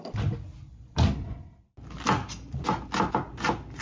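Kitchen knife chopping green onions on a bamboo cutting board: quick, even strikes about four a second, starting about two seconds in. Before that, light handling sounds and a single thump as frozen gyoza are set into a frying pan.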